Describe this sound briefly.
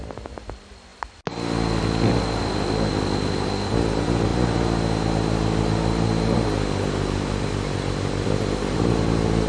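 Hummingbird wings humming as several birds hover at a feeder.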